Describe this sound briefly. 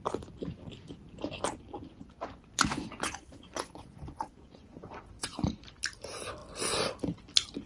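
Chewing of pork momo dumplings: a run of short, irregular mouth clicks and smacks.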